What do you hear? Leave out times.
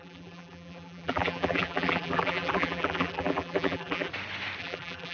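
A low steady hum.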